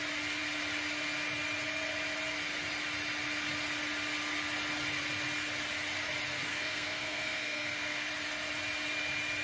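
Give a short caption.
Twin-spindle CNC router running and cutting into a sheet on its bed: a steady spindle whine with a constant hum under it and a dense hiss on top, unbroken throughout.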